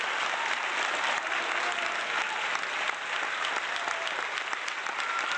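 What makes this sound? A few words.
applause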